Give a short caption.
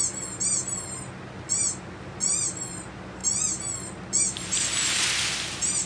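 Very high-pitched animal chirps, in about ten short squeaky groups of quick down-and-up notes.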